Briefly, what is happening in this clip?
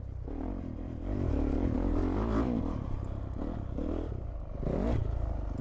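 Dirt bike engine revving up and down in surges as the bike is ridden round a motocross track, with rattling and knocks as it goes over the bumps.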